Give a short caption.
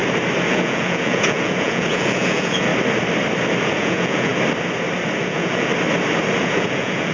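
Steady rushing and rumbling of a Boeing 767 on final approach with gear down and flaps 30, heard inside the cockpit: airflow over the airframe mixed with engine noise.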